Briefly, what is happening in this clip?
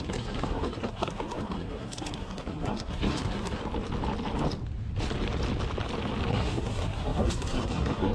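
Mountain bike descending a rough dirt trail: wind buffeting the rider's camera microphone over the rumble of tyres on dirt and rocks.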